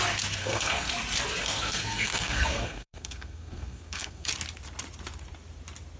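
Persian cat's claws and paws clicking and tapping on a wooden floor in a quick run of light ticks. After a sudden cut about two and a half seconds in it goes much quieter, with a few soft clicks and rustles as the cat plays with a feathered insect toy on bedding.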